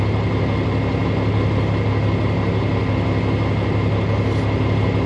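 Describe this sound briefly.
A vehicle's engine running steadily with a constant low drone, heard from inside the cab.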